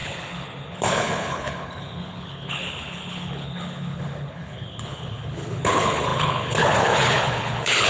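Badminton rackets striking the shuttlecock during a rally: four sharp smacks with a ringing echo, one about a second in and three in quick succession near the end, over a low steady hum.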